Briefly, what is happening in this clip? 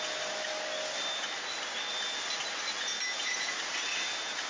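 Production-line machinery running steadily at a line of LGM75C double disc grinders for connecting rods.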